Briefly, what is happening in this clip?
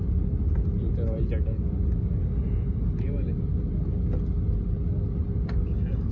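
Cabin noise inside an Airbus A320 rolling on the ground after landing: a steady low rumble of the engines and the wheels, with faint passenger voices now and then.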